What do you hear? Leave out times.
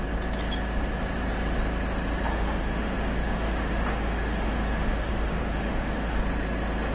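Heavy diesel engine idling steadily, with a steady whine over the hum. A few short metallic knocks and clinks from chain lashings being handled break in.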